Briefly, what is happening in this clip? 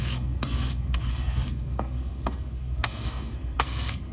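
Paint knife scraping and spreading thick paint across a flat surface.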